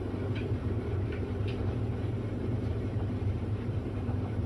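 Tumble dryer running: a steady low hum and rumble.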